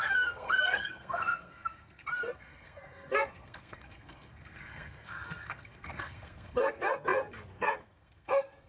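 A pack of dogs barking and yelping as they crowd around food being put down. There is a flurry of calls near the start and another, denser one about six and a half seconds in.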